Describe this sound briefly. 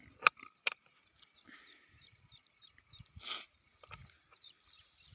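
Metal spanner clicking and tapping on the nuts and bolts of a CID pipe coupling as they are tightened, in a few scattered short clicks.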